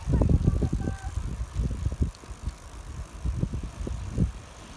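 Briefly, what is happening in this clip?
Irregular, gusty wind rumble on the microphone of a moving bicycle, with the low rumble of tyres on the paved path.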